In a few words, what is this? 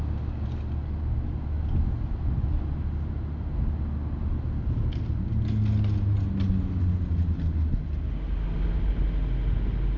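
truck engine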